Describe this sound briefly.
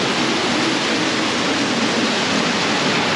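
Steady rush of cascading water, unchanging throughout.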